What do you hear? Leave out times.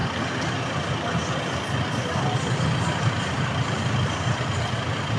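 A vehicle engine idling steadily, a low even hum.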